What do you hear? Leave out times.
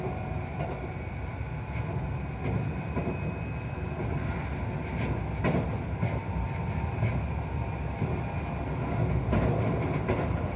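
Keio 5000 series electric train running, heard from inside the passenger car: a steady low rumble of wheels on rail with irregular clicks over rail joints.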